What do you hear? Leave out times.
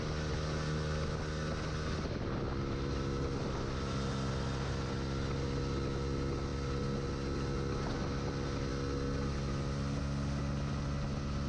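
Yamaha YZF-R125's single-cylinder four-stroke engine running steadily at road speed, with wind rushing over the microphone.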